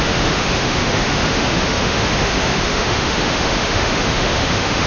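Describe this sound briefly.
Steady, even hiss of a recording's noise floor turned up loud.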